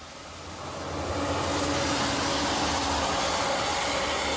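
Coal truck driving past on the road, its diesel engine and tyres swelling to a peak about two seconds in, then fading as it moves away.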